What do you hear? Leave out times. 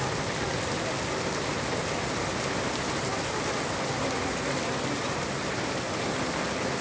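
Heavy rain pouring down on a paved street, a steady, dense hiss of water hitting the road and pavement.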